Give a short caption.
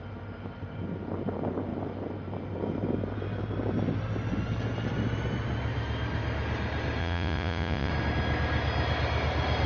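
Train locomotive working.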